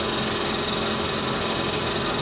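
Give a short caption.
Dental equipment running continuously with a steady mechanical whir: several fixed tones over a hiss, unchanging in level.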